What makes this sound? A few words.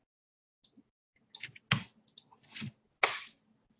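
mouse and keyboard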